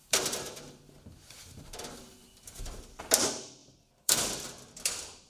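Trailer cabinet door being shut and latched: a few sharp knocks and clicks with a short ring after each, the strongest about a third of a second in, then another at about three and a half seconds and a last one just after four seconds.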